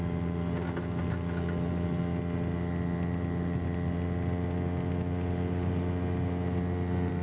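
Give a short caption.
Vespa PX 125's single-cylinder two-stroke engine running under way as the scooter is ridden.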